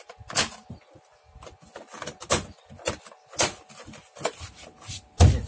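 Opel Cascada interior door panel being pressed home onto the door, its plastic retaining clips snapping in: a series of sharp clicks and knocks about a second apart, the loudest with a heavier thump near the end.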